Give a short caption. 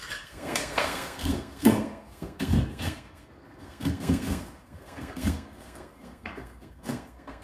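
Hand-painted ceramic tiles clinking and scraping as they are set down and shifted against each other on a bare floor.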